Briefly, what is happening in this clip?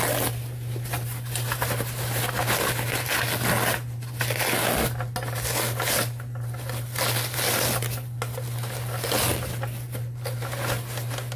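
Soft white paper wrapping crumpling and rustling in irregular bursts as it is pulled off a die-cast model car, with occasional short tearing sounds.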